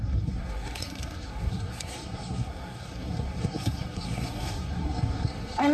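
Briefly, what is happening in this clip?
Enclosed car-hauler semi truck's horn tooting three short times at one steady pitch, over the low rumble of the truck rolling out.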